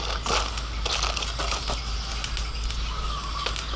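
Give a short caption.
Aluminium foil crinkling as a foil-wrapped parcel is handled and set on a wire grill over a charcoal stove, with scattered small clicks and crackles.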